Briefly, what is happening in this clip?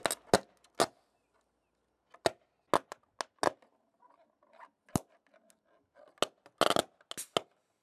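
Sharp snaps and cracks of high-current DC arcing as a copper rod fed by four 12 V lead-acid batteries in series (about 48 V) touches a motherboard's copper ground plane.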